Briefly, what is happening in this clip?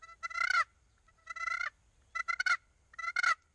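Turkey yelps from a hunter's turkey call.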